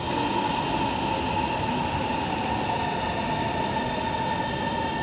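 Metro train coming into the platform behind the platform screen doors: steady running noise with a steady high whine over it.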